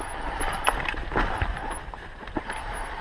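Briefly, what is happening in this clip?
Mountain bike riding fast down a rough dirt singletrack: continuous rattle and clatter of the bike over roots and rocks with tyre noise on dirt, dense with sharp knocks, over a steady low rumble.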